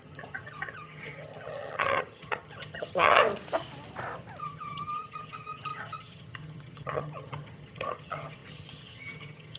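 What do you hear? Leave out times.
Backyard hens and a rooster clucking and calling on and off while they peck at chopped spinach.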